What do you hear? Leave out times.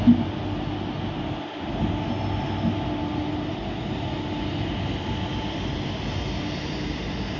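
Electric locomotive and its enclosed car-carrier wagons rolling slowly past at close range.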